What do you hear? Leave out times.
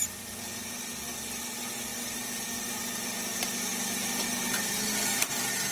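Bandsaw running with a steady motor hum while slicing a dry banksia seed pod.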